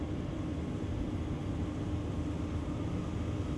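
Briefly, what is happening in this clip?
Steady background hum and hiss with a faint constant tone, unchanging throughout; no distinct sound from the burning sodium stands out.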